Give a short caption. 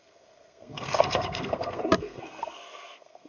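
Scuba diver's exhaled air bubbling up through the water, heard underwater.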